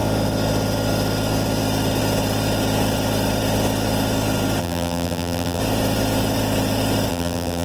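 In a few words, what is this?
tractor engine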